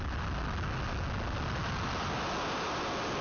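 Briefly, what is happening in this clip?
Atlas V 401 rocket's RD-180 first-stage engine igniting and lifting off the pad: a loud, continuous, crackling rocket roar.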